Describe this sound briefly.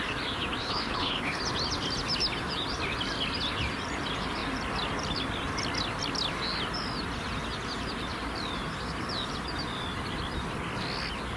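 Many birds chirping and singing in spring countryside over a steady background hiss.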